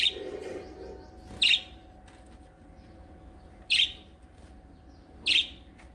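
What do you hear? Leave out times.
Budgerigars calling in an aviary.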